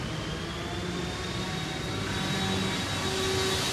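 Steady mechanical hum with a thin high whine that rises slightly in the first second and then holds, with no speech over it.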